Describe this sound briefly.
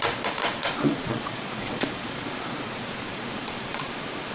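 Small neodymium magnet spheres clicking as they snap onto a large magnet-ball sculpture.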